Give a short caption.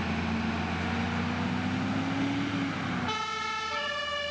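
Mercedes-Benz fire engine's diesel engine running as it pulls away, revving higher and higher before dropping back as it shifts.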